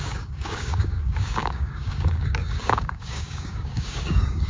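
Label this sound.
footsteps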